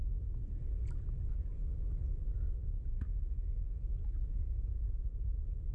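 Wind and choppy water buffeting a small camera's microphone: a steady low rumble, with a few light clicks about a half and two and a half seconds in.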